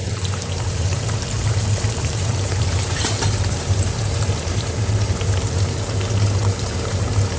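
Coated fish pieces deep-frying in hot oil: a steady bubbling sizzle with small crackles, over a low steady hum.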